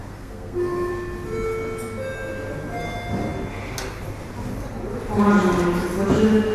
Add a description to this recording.
Announcement in aeroport in Novokuznetsk (Western Siberia)